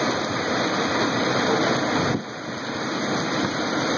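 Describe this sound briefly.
Heavy rain pouring down in strong, gusting storm wind: a steady rushing hiss whose loudness rises and falls, with a few sudden brief dips.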